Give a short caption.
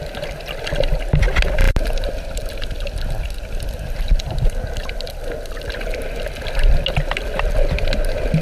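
Water gurgling and sloshing around a GoPro held underwater, muffled through the camera housing, with scattered knocks.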